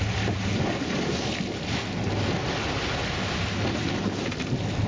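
Sea water churning and splashing beside a boat, with wind on the microphone and a low steady hum from the boat's motor.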